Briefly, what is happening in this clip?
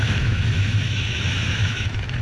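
Steady rushing wind on a helmet camera's microphone during flight under an open parachute canopy.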